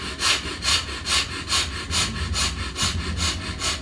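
A man's quick, forceful breaths out through one nostril while the other is held shut, about two a second with softer intakes between, in a yogic breathing exercise.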